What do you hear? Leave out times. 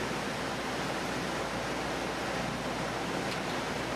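Steady rushing noise of a fish-processing line at work: conveyors, machinery and running rinse water, with a faint steady high whine.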